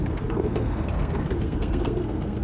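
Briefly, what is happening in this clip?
A flock of domestic pigeons cooing, with scattered wing flaps and claps as birds take off from and land on the loft.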